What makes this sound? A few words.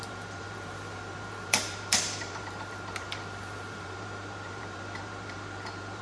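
metal tools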